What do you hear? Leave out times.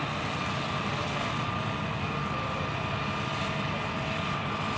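Hitachi 310 excavator's diesel engine working steadily as the machine swings and lowers its bucket into the rock pile, with a thin steady high whine over the engine drone.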